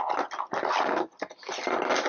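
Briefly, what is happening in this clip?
Small plastic Ankh: Gods of Egypt miniatures clattering as they are tipped out of a plastic Ultra Pro deck box onto the cardboard game board.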